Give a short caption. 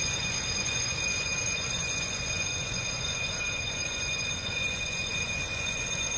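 Freight train rolling past.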